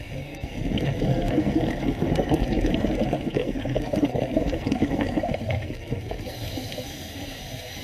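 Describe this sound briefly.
Scuba diver's exhaled bubbles from the regulator, heard underwater.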